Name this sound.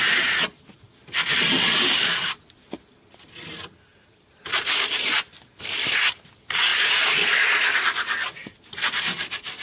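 rubbing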